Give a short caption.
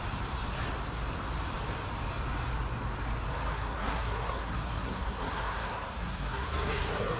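Self-serve car wash spray wand spraying foam soap onto a pickup truck's body: a steady rushing spray over a low rumble.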